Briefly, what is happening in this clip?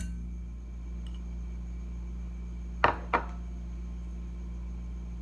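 Metal kitchen utensils clinking against a glass mixing bowl.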